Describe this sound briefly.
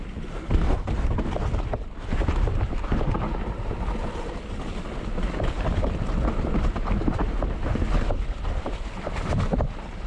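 Mountain bike riding a wet, muddy trail: wind buffeting the microphone over tyres running through wet mud and the bike rattling.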